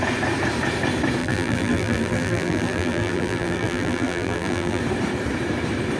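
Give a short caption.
Heavy freight train of open-top gondola wagons (57 wagons, 5772 tonnes) rolling past at speed: a steady, loud running noise of steel wheels on the rails.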